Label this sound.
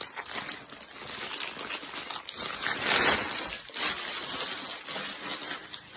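cat tunnel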